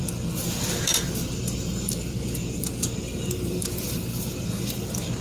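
Front wheel hub of a 2001 Chevy Blazer 4x4 being turned by hand, giving faint metallic clicks with one sharper click about a second in. It is being checked for brake rubbing, and no rub is heard; the owner judges it fine.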